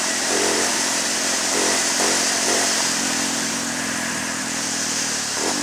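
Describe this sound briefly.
Honda MSX125 single-cylinder four-stroke motorcycle engine, fitted with a 31 mm throttle body and running without an air filter, pulling through the gears on the road.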